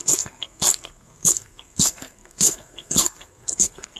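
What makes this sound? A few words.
footsteps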